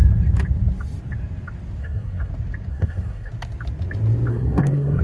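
Turn signal ticking about three times a second over the low cabin rumble of a 2020 Kia Telluride V6. About four seconds in, the engine note rises as the SUV accelerates out of a right turn.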